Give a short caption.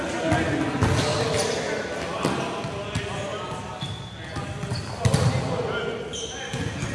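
Volleyballs being hit and set, with sharp slaps and thuds from hands and the hall floor, echoing in a large gym. Players' voices call out between the hits.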